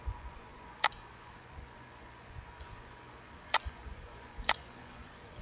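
Three sharp computer mouse-button clicks, one about half a second in and two more close together near the end, over faint room tone.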